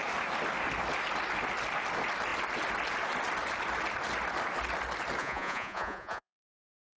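Audience applauding, a dense, steady clapping that cuts off suddenly about six seconds in.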